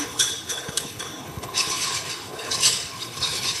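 Wire whisk clinking and scraping against a saucepan. It stirs egg yolks, lemon juice and zest over low heat to thicken them into a lemon cream. The stirring grows busier about halfway through.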